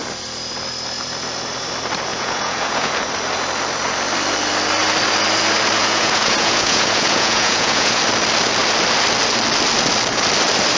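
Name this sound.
water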